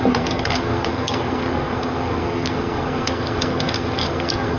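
Small, sharp metallic clicks and ticks from fingers turning the knurled anti-rotation thumb screw on a RHINO nut grinder's front grinding head. The clicks come in a cluster during the first second or so, pause, and then come again in a looser run near the end.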